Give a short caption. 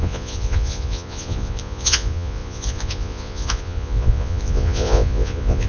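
African grey parrot cracking and nibbling a pistachio shell with its beak, a scatter of small sharp cracks and clicks.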